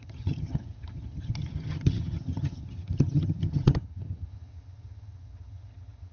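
Close rubbing, bumping and clicking as a cat is handled right against the microphone, its fur brushing it. The noise stops about four seconds in, leaving a faint steady low hum.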